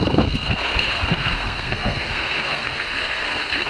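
Water rushing and splashing along the hull of a Beneteau Platu sailboat under way, its bow wave breaking beside the boat in a steady, unbroken rush.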